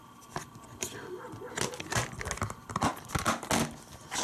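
Plastic DVD cases being handled, opened and gathered together: a scatter of light clicks and rattles, with a louder clack near the end.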